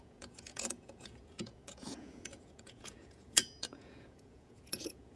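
Small screwdriver clicking and scraping against the metal contacts and plastic housing of an old AC contactor, prying at contacts that are stuck closed. Scattered light clicks, the sharpest with a short ring about three seconds in.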